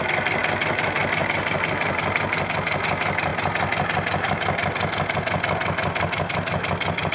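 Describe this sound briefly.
Isuzu 2AB1 two-cylinder marine diesel engine running steadily at idle, a dense, even diesel clatter on test run.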